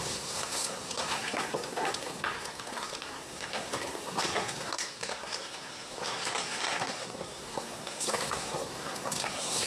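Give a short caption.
Dry somen noodles being dropped into a pan of hot water and stirred with wooden chopsticks.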